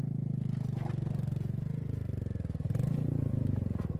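Motorcycle engine revving under load while the bike struggles to climb a rocky slope, its rear wheel spinning for grip. The revs rise and fall about halfway through.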